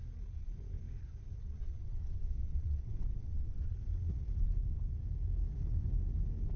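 Low, steady rumble of road and engine noise heard inside the cabin of a Volkswagen Taigun GT on the move, growing louder about one and a half to two and a half seconds in.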